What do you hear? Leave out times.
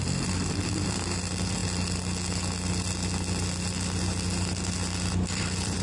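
Self-shielded flux-core arc welding with NR-233 wire: the arc crackles and sizzles steadily over a steady low machine hum.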